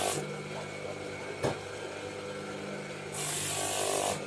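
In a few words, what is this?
spindle sander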